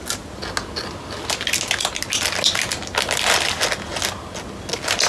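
Crinkling of a small plastic snack packet being handled in the hands, a run of sharp crackles that becomes busier about one and a half seconds in.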